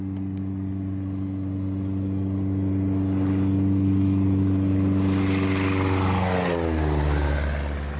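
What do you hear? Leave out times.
Single-engine floatplane's propeller engine on a low pass.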